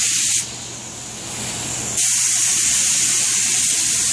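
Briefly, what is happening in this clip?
Compressed-air spray gun hissing steadily as it sprays a walnut shader.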